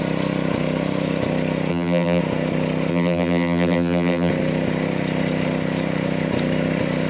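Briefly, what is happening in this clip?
Alap 7.5 hp power weeder's engine running steadily under load, its note holding even and growing gradually louder as the machine comes closer.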